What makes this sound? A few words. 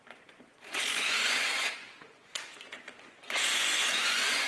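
impact wrench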